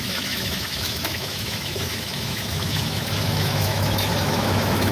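A steady hissing noise, with a low hum building in over the second half and a few faint clicks.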